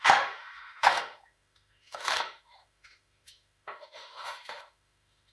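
Chef's knife cutting through an onion and knocking on a plastic cutting board: two sharp knocks in the first second or so, then softer, scattered cutting and handling sounds.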